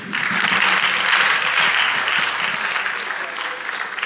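A sharp knock right at the start, then the audience applauding, the clapping swelling within half a second and slowly fading toward the end.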